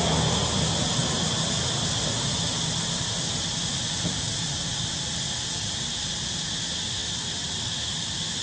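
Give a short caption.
Steady high-pitched insect drone.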